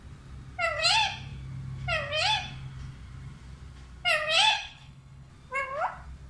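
Rose-ringed (Indian ringneck) parakeet calling: five short calls spaced one to two seconds apart, each dipping then rising in pitch.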